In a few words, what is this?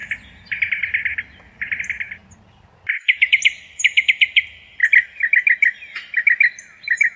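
bird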